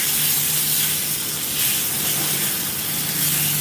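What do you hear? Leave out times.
Salmon steak sizzling as it fries in oil in a cast-iron skillet.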